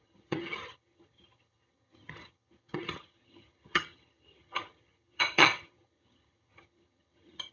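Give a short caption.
Metal ladle stirring noodles in a metal pot, knocking and scraping against the pot's sides in a string of irregular clinks, the loudest near the two-thirds mark.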